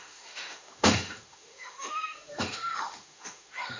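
Two sharp thumps, one about a second in and the louder of the two, the other a second and a half later, with faint wavering calls or voices between them.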